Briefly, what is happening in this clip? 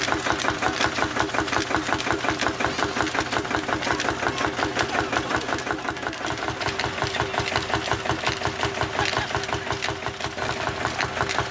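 Vintage farm tractor engines running at idle with an even, regular beat. The sound changes character a couple of times as the picture moves from one engine to the next.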